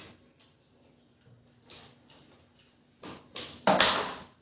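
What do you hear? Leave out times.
Eating by hand from a steel plate: a series of short, wet noises from mouthfuls of rice and chicken curry and from fingers mixing rice and curry on the plate.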